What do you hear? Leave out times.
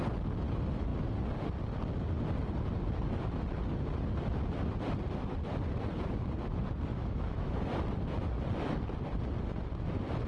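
Steady wind buffeting the microphone of a camera on a moving vehicle, with road noise from the vehicle underneath. A few faint knocks from bumps in the road.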